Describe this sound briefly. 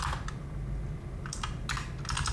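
Computer keyboard typing.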